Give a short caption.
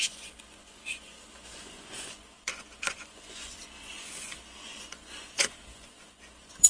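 Scattered light metallic clicks and knocks from the headstock end of a lathe as the spindle is handled and rocked by hand to feel its play; the back spindle bearing is worn.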